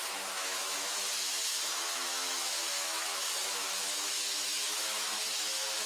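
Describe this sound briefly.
Dual-action (DA) sander running steadily while sanding primer on a car hood: a continuous whine over a loud hiss, its pitch wavering slightly as the pressure on the panel changes.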